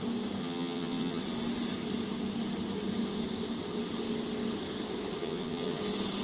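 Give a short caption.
Airbus A320neo's CFM LEAP-1A turbofan engines running at taxi power: a steady jet hiss with a low, even hum beneath it.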